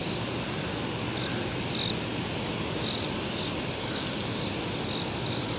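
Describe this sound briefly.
Steady rushing noise of the fast, churning tailwater below the dam, with insects chirping faintly and intermittently above it.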